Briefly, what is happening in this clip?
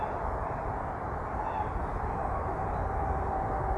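Steady hum of distant motorway traffic, even throughout.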